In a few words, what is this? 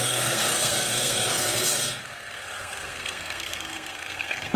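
angle grinder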